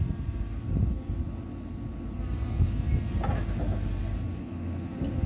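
Excavator diesel engines running: a low, uneven rumble with a faint steady whine over it.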